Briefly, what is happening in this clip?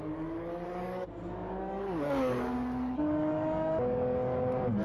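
Porsche 992 Turbo's twin-turbo flat-six breathing through an Inconel race exhaust with decat pipes and equal-length headers, accelerating hard. Its pitch climbs through each gear and drops sharply at each of several quick upshifts.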